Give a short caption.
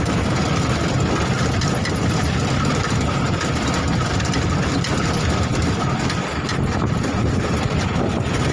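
A vehicle on the move, its engine running steadily with road noise, heard from inside the cabin.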